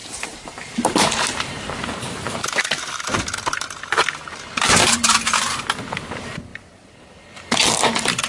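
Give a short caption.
Car tyre slowly rolling over and crushing brittle plastic objects on asphalt: plastic toothpick containers and a plastic toy airliner.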